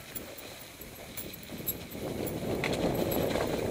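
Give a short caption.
Mountain bike rolling down a dry forest singletrack: knobby tyres crunching over dirt and dead leaves, with rattles and clicks from the bike over bumps.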